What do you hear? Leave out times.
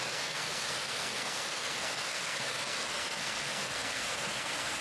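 Steady rushing of a small waterfall cascading over rock.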